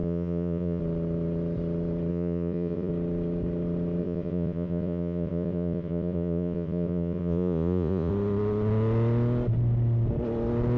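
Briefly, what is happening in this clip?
Yamaha MT-09's inline three-cylinder engine through an Akrapovic carbon full exhaust, heard from the rider's seat. It holds a steady cruising note.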